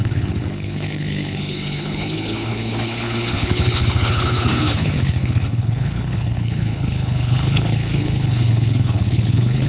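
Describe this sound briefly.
Quad bike (ATV) engine running and revving, its pitch climbing and dropping again and again as the quad accelerates across the dirt.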